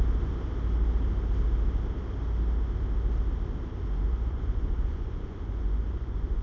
One of a series I recorded for use in videao soundtacks.